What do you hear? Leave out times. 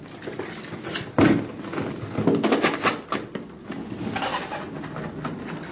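Large cardboard toy box being handled and turned on a wooden tabletop.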